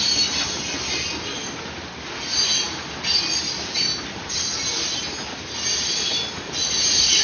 Train passing through Bluffton, IN 46714, USA
Indiana, USA